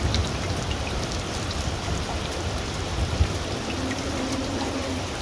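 Heavy rain falling steadily, a dense hiss of drops with scattered individual taps.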